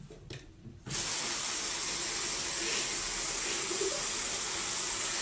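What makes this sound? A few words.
water tap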